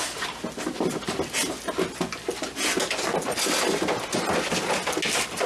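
A dog and a person moving about on carpet: irregular soft patters, light knocks and rustles, with a denser cluster about two and a half to three and a half seconds in.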